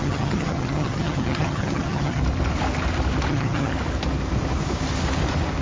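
Wind buffeting the microphone over the steady low rumble of a Zodiac inflatable boat on open water, with a few faint ticks.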